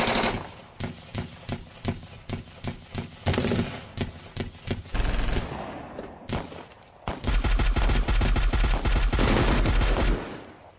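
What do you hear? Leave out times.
Gunfire in a film shootout: scattered single shots and short bursts.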